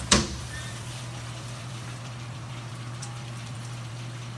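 Two sharp metallic clanks a third of a second apart as the latch on a cabinet parts-washer door is knocked open, then a steady low hum for the rest.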